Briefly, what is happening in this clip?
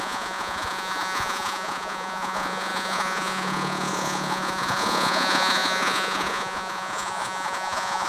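City road traffic heard from inside a car: steady engine and road noise.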